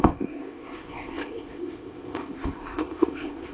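A kitchen knife blade scraping and slitting along the edge of a small cardboard box to cut it open: faint, scratchy strokes with small clicks. It opens with a brief louder sound.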